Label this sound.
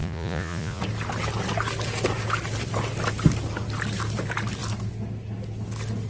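crumbling sand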